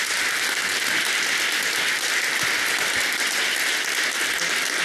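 A congregation applauding: many hands clapping steadily.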